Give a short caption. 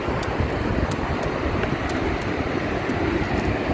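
Wind buffeting the microphone: a steady, rumbling rush with no distinct events.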